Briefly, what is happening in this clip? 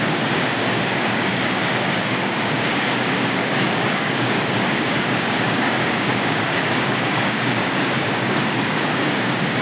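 Heavy hailstorm: a loud, steady, dense rattle of hailstones pelting the ground and foliage, mixed with strong wind through the trees.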